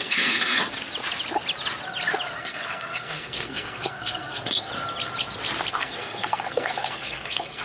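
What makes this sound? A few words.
chicken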